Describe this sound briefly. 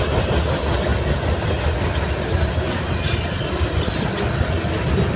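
Covered grain hopper cars of a freight train rolling past close by: a steady rumble and clatter of steel wheels on the rails, with a few brief high-pitched wheel squeals.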